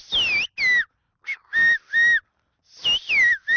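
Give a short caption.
Silbo, the whistled language of the Canary Islands: a person whistling sharp, piercing notes that glide down and up, in about four short phrases with brief pauses between them. These are the signals shepherds use to talk across long distances.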